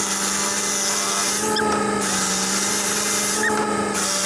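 Handheld electric power cutter cutting a sheet of Lexan polycarbonate: a steady motor whine with a hiss from the cut, shifting briefly twice as the tool works through the corners.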